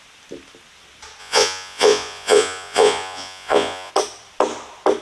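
Hammer blows on a frame of sawn wooden boards: eight sharp strikes at about two a second, each with a short ring, starting about one and a half seconds in.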